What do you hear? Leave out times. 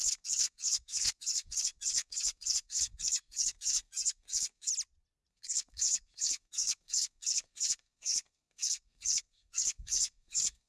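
Austral thrush (zorzal) calling.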